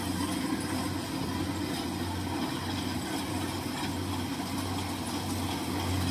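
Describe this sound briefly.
Rice combine harvester's diesel engine running steadily while it cuts and threshes the standing rice, a constant low drone.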